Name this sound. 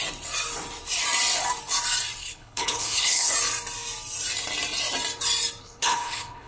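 cooking pan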